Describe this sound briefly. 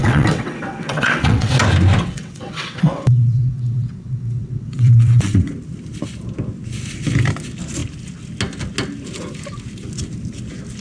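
Scattered clicks, taps and knocks of gloved hands and tools working on connectors, clips and lines under an SUV.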